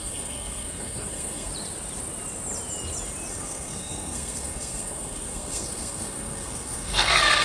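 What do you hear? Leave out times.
Outdoor ambience in trees: a few faint, short, high bird chirps over a steady high thin whine.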